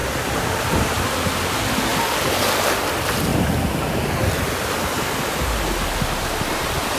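Ocean surf washing in over shallow water in a steady rush, with wind buffeting the microphone, strongest a little past halfway.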